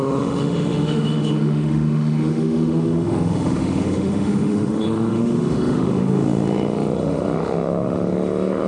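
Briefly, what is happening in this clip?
A continuous stream of motorcycles riding past, many engines overlapping. Several rise in pitch one after another as the bikes accelerate by.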